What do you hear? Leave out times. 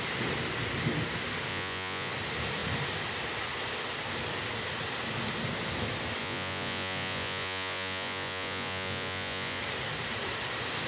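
Heavy rain pouring down in a steady hiss.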